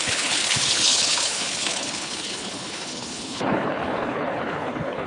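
Outdoor ambience: a steady hiss that changes abruptly about three and a half seconds in to a duller, lower rumble with a few faint knocks.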